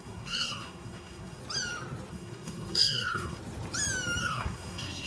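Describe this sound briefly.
A cat meowing repeatedly.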